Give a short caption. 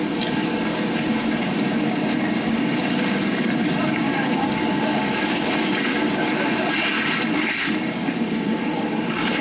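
A vehicle engine running steadily, with indistinct voices.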